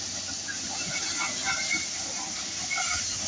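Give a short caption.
Eggs frying in a skillet with a steady sizzling hiss, while a spatula scrapes and clicks against the pan and plate.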